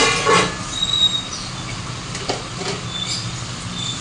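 Wooden spatula stirring sugar and water in a metal pot, scraping the pot's bottom with a few short high squeaks: sugar being dissolved for syrup. A loud clatter of crockery just after the start.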